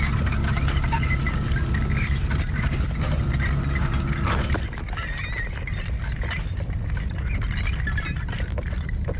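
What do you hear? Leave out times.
Harsh noise and musique concrète: a loud, dense wall of rumbling, crackling noise that switches abruptly between textures.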